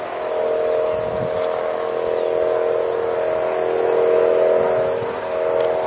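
Insects trilling steadily at a high pitch over a louder, steady low drone that swells about half a second in and eases briefly near the end.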